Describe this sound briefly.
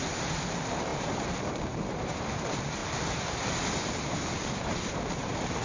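Steady rush of airflow buffeting the microphone of a hang glider in flight.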